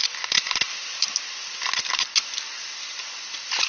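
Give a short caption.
Small metal engine parts and hand tools clinking and rattling as a Honda GX160 engine is taken apart by hand: scattered sharp clicks and clinks, each one short.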